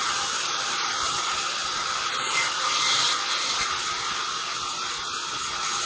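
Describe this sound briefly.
Sawmill band saw running and ripping through a small log lengthwise: a steady whining hiss of blade and motor that barely changes.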